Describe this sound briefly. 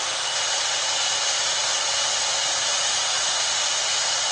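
Sawmill band saw cutting lengthwise through a long timber: a steady high whine over the hiss of the blade in the wood.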